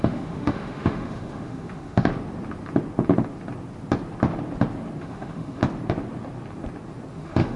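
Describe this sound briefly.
Fireworks bursting in the distance.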